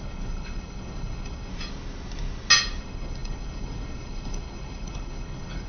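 Computer mouse clicks: a few faint clicks and one sharper, louder click about halfway through, over a low steady background hum.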